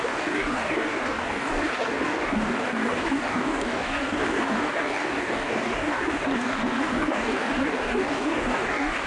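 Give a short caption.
Shallow, rocky stream flowing steadily over stones and gravel riffles.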